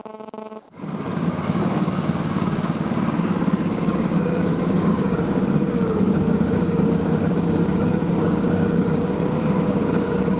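A small motor vehicle's engine running steadily under way, starting about a second in.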